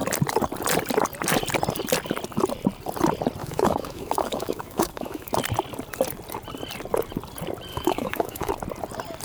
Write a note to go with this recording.
Sound of the water lapping, into the salt marshes. At the backyard, Pied Avocet and Black-headed Gulls.